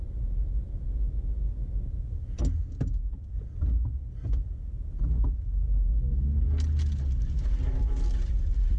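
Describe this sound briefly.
Jeep Wrangler engine running at idle, a steady low rumble heard from inside the cabin.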